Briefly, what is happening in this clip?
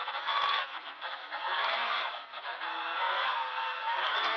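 Rally car engine heard from inside the cabin under hard acceleration, climbing in pitch through the revs.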